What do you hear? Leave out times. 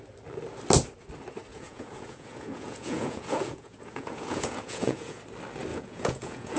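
Latex balloons being handled and squeezed by hand and fingernails: a run of rubbing, squeaking and crinkling against the rubber.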